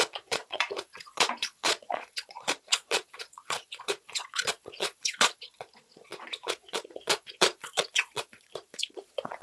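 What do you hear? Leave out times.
Close-up crunchy chewing of cucumber kimchi, many quick crisp crunches.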